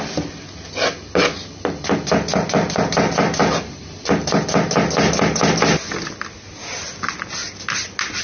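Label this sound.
knife chopping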